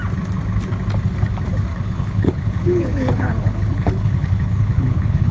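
A small truck's engine idling steadily, with one sharp knock about two seconds in.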